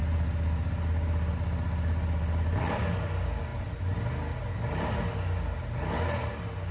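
Honda Transalp 750's 755 cc parallel-twin engine on its stock (factory) exhaust, idling steadily and then revved briefly about three times from around two and a half seconds in, at roughly 86–87 dB measured at the pillion seat. It is heard in an enclosed concrete garage.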